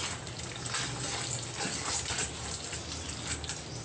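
A hand squishing and mixing a wet flour-and-water batter in a steel saucepan, giving irregular wet squishing sounds.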